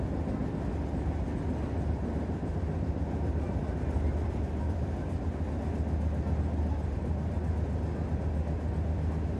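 Running noise of an Indian Railways LHB passenger coach heard from inside the coach as the train gains speed through about 75 to 80 km/h: a steady deep hum with an even rumble of wheels on rails above it.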